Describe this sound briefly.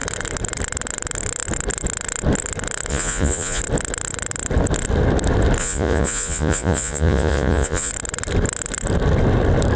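Seatpost-mounted camera rattling hard in its strap mount on a bicycle descending at speed, with a steady rush of wind and tyre noise on rough pavement.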